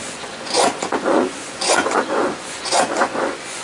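Scissors snipping through fabric, three short cuts about a second apart.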